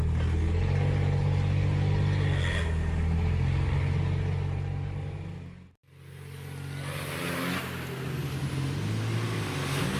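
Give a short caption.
A 4x4's engine pulling steadily at low revs while driving off-road, its pitch rising and falling a little.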